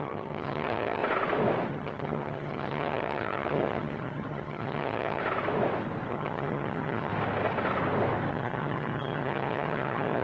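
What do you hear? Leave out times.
Tractor engines running with a steady drone while clearing land.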